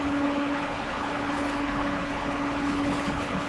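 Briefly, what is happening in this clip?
Steady electrical hum and fan hiss of a TVZ 71-931 Vityaz-M low-floor tram's onboard equipment while it stands at a stop, a constant mid-pitched tone that does not rise or fall, with a few faint ticks.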